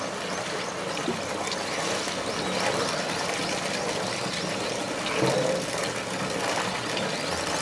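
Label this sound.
splashing water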